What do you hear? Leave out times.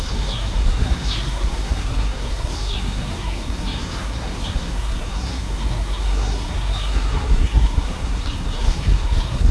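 Wind buffeting the microphone in low gusts, with small birds chirping over it in many short, repeated calls.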